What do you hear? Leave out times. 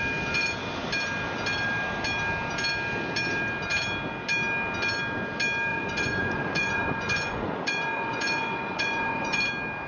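Classic mechanical level-crossing warning bell on an AŽD 71 signal, ringing with rapid, evenly spaced strokes, each leaving a clear ringing tone. It sounds while the red lights flash, warning that a train is approaching and the crossing is closed.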